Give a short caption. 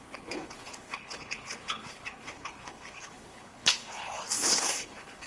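A person eating: chewing food, with scattered sharp clicks of chopsticks and a spoon against ceramic bowls and dishes.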